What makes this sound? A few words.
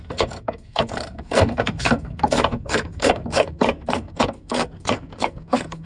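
door handle mechanism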